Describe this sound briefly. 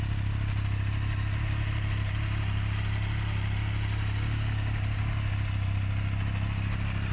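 Triumph Street Triple 765 R's inline three-cylinder engine running steadily through a newly fitted Akrapovic carbon-titanium slip-on exhaust.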